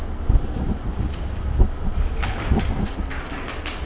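Low steady rumble of room noise, with a few small knocks and some short hissing rustles in the second half.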